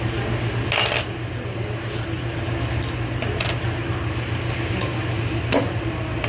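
Light metallic clinks and taps of a steel pin spanner being picked up and set against the wheel's flange nut on an air vertical grinder, about five sharp clicks with the loudest about a second in, over a steady low hum.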